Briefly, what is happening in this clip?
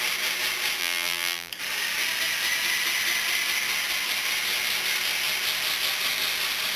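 LEGO Technic Power Functions motors driving the vehicle's gear train and tracks, a steady whirring gear whine.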